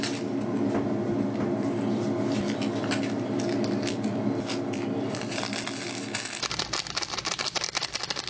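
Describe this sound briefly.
A seasoning packet is torn open and crinkled by hand.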